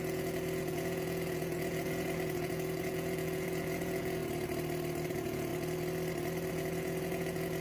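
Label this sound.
outboard motor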